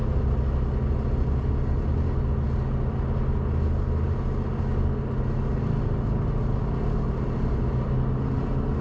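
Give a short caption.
Diesel truck engine idling steadily.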